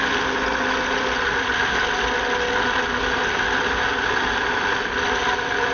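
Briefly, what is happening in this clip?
2013 Yamaha Rhino 700's single-cylinder engine running at a steady speed as the side-by-side cruises along a gravel road, with tyre and road noise underneath.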